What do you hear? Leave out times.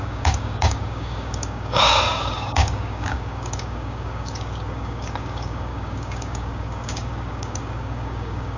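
Computer keyboard keys being pressed.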